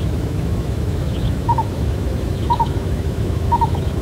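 An animal calling a short two-part note, repeated regularly about once a second, over a steady low rumble.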